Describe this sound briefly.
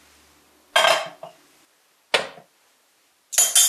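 Porcelain teaware and a wooden tray being set down on a counter: about a dozen separate clinks and knocks, some ringing briefly.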